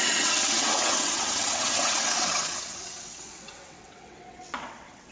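Crane toilet flushing: a loud rush of water that dies away after about three seconds into a quieter refill hiss. A short knock sounds near the end.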